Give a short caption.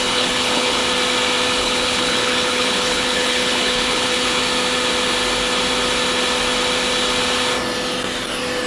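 Quick 861DW hot air rework station blowing a steady hiss with a faint hum, heating a replacement capacitor's solder onto a logic board.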